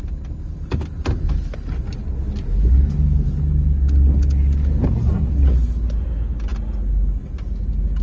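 Car driving slowly, heard from inside the cabin: a steady low engine and tyre rumble, with a few scattered clicks and knocks.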